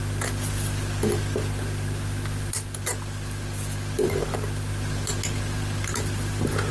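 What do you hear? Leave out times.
Scattered small clicks and taps of a thin metal tool against a hair dryer's plastic fan and metal motor housing as the fan is pried at and the assembly is handled, over a faint steady low hum.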